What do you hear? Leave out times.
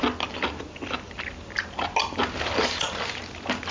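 A person chewing spicy-sauced octopus and noodles close to the microphone: faint, irregular crunches and small wet mouth clicks.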